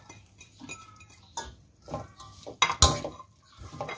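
Metal spatula scraping and clinking against a wok while tossing sliced pork with fresh herbs, a string of irregular knocks and scrapes, loudest about three seconds in.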